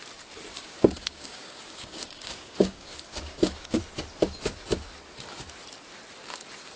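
Hollow wooden knocks as moss is packed into the gaps between cabin logs with a wooden stick. There is one knock about a second in, then a quick run of about six more between three and five seconds in.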